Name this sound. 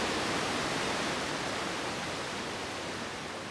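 creek rapids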